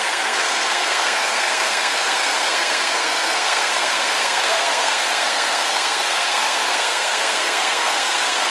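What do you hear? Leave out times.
A steady, even rushing noise with no speech.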